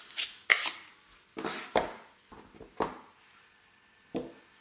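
Plastic ink pad case and a clear acrylic stamp block handled on a table: the block tapped onto the ink pad to ink it and pressed onto paper, giving a series of irregular light clicks and knocks.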